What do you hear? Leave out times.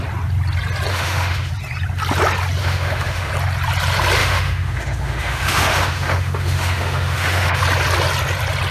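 Small waves lapping and washing onto the shore.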